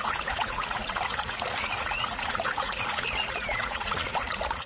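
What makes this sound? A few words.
water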